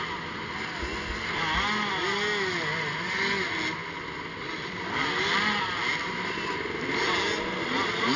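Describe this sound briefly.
Several dirt bike engines revving at once, their pitches rising and falling over one another as riders try to climb a steep rocky hill.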